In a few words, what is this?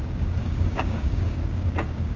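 wall clock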